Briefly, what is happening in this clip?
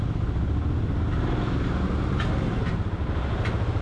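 Motorcycle engine running at low speed in slow traffic, a steady low rumble.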